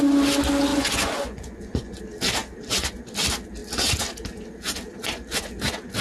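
Serrated kitchen knife cutting a white onion on a thin plastic cutting mat: sharp, irregular taps as the blade strikes the mat, about one or two a second. A steady hum with a hiss runs through the opening second and a half, then stops.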